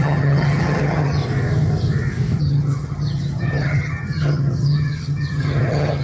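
Birds calling in the background, a run of short, repeated arched calls, over a steady low hum.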